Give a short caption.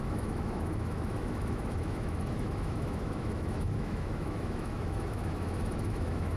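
Steady road and engine noise inside a car's cabin while driving on a highway.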